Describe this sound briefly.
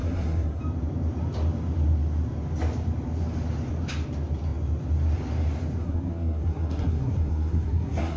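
Automatic flatbread-making machine running.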